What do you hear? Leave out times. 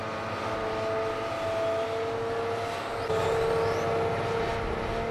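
Hitachi Zaxis 350H excavator working, its engine running steadily with a constant high-pitched whine above a low rumble.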